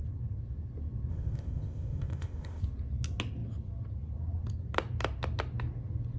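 Scattered sharp plastic clicks and taps from a GoPro Hero10 Black action camera and its buckle mount being handled and set on a table, the loudest about four and a half seconds in, over a steady low hum.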